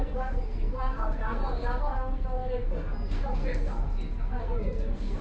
Linsen S. Rd., Taipei City - In the restaurant
In the restaurant
Binaural recordings